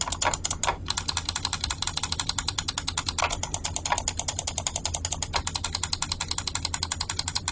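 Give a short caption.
Newly fitted Kailh GM Red micro switches in a Logitech G Pro Wireless mouse's main buttons, clicked in rapid succession as a sound test.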